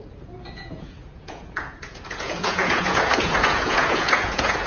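An audience clapping in applause, building from about two and a half seconds in, after a couple of knocks.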